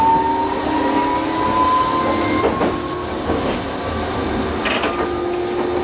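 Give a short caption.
Tokyu Setagaya Line 300-series tram running along the track, heard from inside the cab: steady wheel-on-rail rumble with a few sharp clicks.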